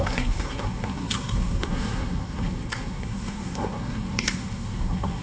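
Close-miked chewing of soft deep-fried bhatura bread and chickpea curry, with scattered wet mouth clicks and smacks over a faint steady low hum.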